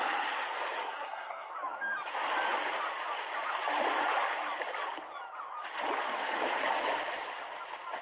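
A flock of birds honking and calling over one another in a dense chorus that swells three times.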